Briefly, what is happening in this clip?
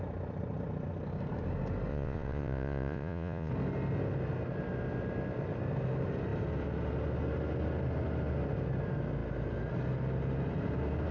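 Detroit Diesel Series 60 diesel engine of an MCI D4000 coach, heard inside the cabin from the back seat, running with the bus under way.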